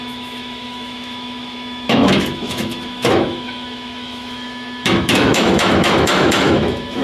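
Body hammer striking the steel quarter-panel patch of a 2004 Dodge Dakota against a curved dolly held behind it: two single blows about a second apart, then a quick run of rapid taps.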